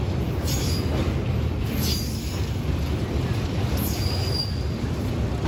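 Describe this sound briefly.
Passenger train running at speed, heard loud at an open coach door.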